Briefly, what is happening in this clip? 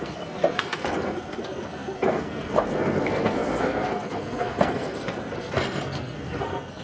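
Double-deck Glasgow Corporation tram 1068 running past at close range: a steady rumble of steel wheels on the track, with sharp irregular clicks as the wheels cross rail joints and points.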